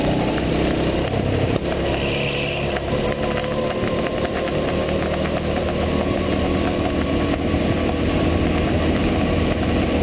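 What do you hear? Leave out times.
Go-kart engine heard close up from a camera on the kart, climbing steadily in pitch under throttle along a long straight.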